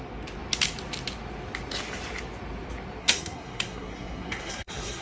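A spoon scraping and tapping against a bowl while scooping a sticky chocolate-coated cornflake and nut mixture, heard as scattered light clicks and scrapes over a steady low hum.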